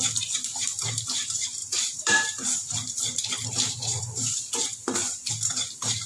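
Wooden spatula stirring and scraping semolina as it is lightly roasted in a nonstick kadai: a quick, irregular run of short scrapes, with one sharper knock about two seconds in.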